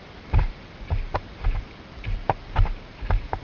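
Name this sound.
footsteps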